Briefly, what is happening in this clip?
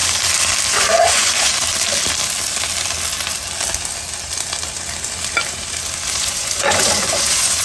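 Bok choy sizzling in a hot frying pan while a metal spoon stirs it and scoops it out.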